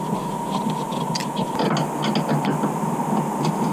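Scattered light clicks and scrapes of a Torx key working small screws and plastic trim under a car's rear, with a short cluster of them about two seconds in.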